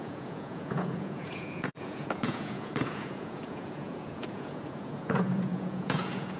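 Basketball striking hard surfaces as it is shot and bounced. A loud hit comes about one and a half seconds in, followed quickly by two bounces, and another single hit comes near the end.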